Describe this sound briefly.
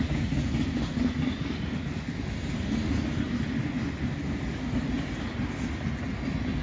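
Freight cars (loaded centerbeam lumber flatcars and covered hoppers) rolling past close by: a steady heavy rumble of steel wheels on rail with clickety-clack over the rail joints.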